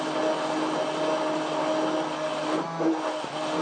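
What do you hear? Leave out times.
Small electric motor spinning a two-blade 25 mm model ship propeller under water, drawing air down into the water.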